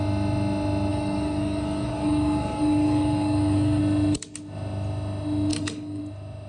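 Hydraulic press running with a steady motor and pump hum as the ram squeezes a small object, which cracks sharply twice in quick succession about four seconds in and again about five and a half seconds in as it breaks apart and a piece flies out.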